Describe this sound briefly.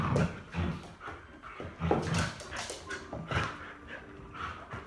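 Rhodesian Ridgeback playing and vocalizing: a string of short, irregular whines and yips with the odd bark.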